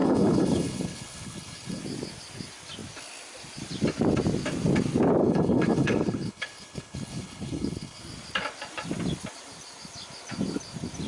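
An insect buzzing close to the microphone, swelling loud twice, at the start and again about four seconds in, with a few faint knocks in between.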